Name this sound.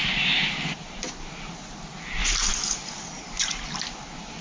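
fishing reel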